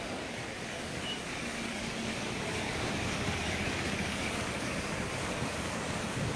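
Fast, swollen floodwater rushing and churning past a bank: a steady loud rush of water, a little louder after about two seconds.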